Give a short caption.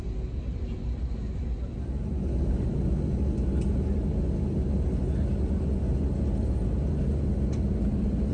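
Jet airliner takeoff heard from inside the cabin.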